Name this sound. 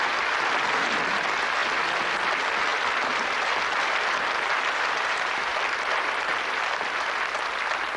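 applause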